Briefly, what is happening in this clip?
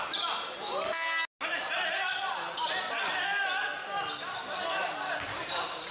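Live sound of a basketball game in a large sports hall: the ball bouncing on the hardwood court amid players' shouts and calls.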